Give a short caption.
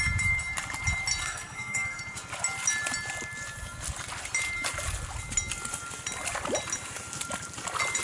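Nguni cattle wading into the shallow edge of a lake to drink: scattered knocks and splashes of hooves in the water.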